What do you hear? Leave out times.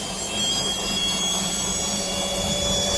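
Whirlpool FL 5065 front-loading washing machine on a 600 rpm spin.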